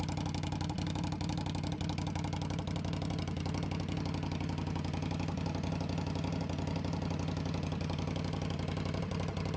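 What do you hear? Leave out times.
Indian Scout Bobber's V-twin idling steadily and loud through short York GP Shorty slip-on mufflers.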